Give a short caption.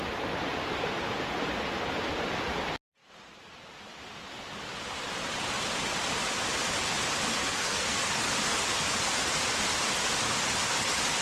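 Small mountain stream rushing steadily down rocky cascades and over a little waterfall.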